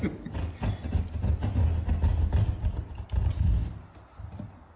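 Hand pad saw cutting through fresh plaster and plasterboard in short, uneven strokes, which stop about four seconds in.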